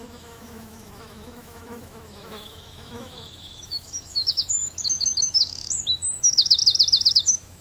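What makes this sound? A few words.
insect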